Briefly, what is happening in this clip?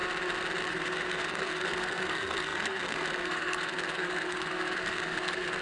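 Motor of a radio-controlled CC Lee Victory powerboat running steadily while the boat is under way, heard close up through a tiny keychain camera on its deck.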